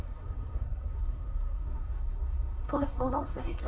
Agn s at work St Bruno RadioFreeRobots